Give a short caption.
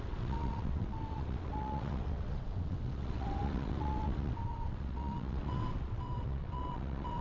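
Paragliding variometer beeping in quick succession, its pitch slowly rising and falling with the strength of the lift, which signals the glider climbing in a thermal.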